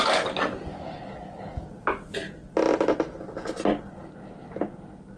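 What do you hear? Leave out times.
Handling noise: scattered knocks, taps and scrapes of hard plastic as the drone remote controller and its add-on antenna panels are held and moved.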